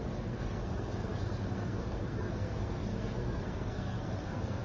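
Boat engine running at low speed: a steady low drone with the wash of water.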